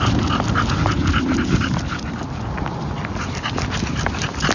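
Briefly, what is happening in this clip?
A small flat-faced dog panting steadily on a walk, with scattered sharp clicks of steps on the concrete sidewalk.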